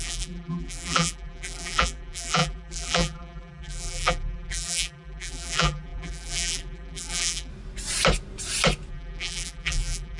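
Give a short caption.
Paintbrush working acrylic paint.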